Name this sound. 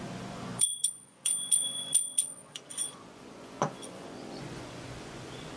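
spoon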